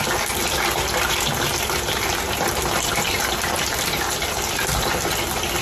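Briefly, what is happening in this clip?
Tempura-battered chicken pieces deep-frying in oil at 375 °F in a cast iron skillet: steady sizzling and bubbling with fine crackles.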